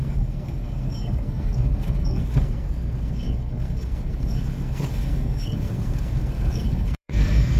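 Car engine running with tyres on a slippery, muddy dirt road: a steady low rumble with faint high chirps about twice a second. The sound cuts out for an instant near the end.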